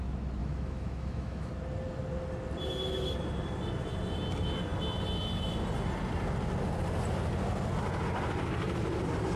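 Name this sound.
road traffic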